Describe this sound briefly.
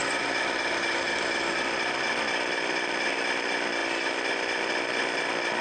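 Steady whine and hum of small electric motors running on radio-controlled model trucks, holding one even pitch throughout.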